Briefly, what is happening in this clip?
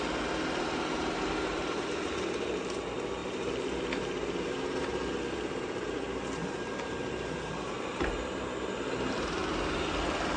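Shark IQ RV1001 robot vacuum running steadily as it cleans, a continuous even whirring noise.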